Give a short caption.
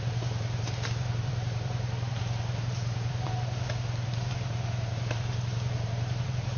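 Steady low hum of an idling engine, with a few faint clicks.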